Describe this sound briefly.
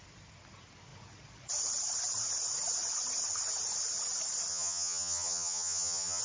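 Loud, steady, high-pitched insect chorus.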